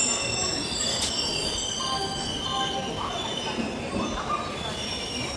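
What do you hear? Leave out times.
Steel wheels of an Indian Railways express coach squealing against the rails over the steady rumble of the running train, several high-pitched screeches holding and shifting throughout.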